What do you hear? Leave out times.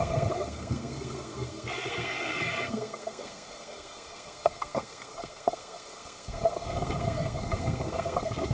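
Scuba diver breathing through a regulator.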